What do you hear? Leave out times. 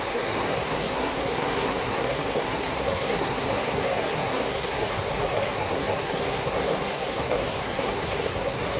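Heavy rain falling steadily: an even, unbroken rush of water.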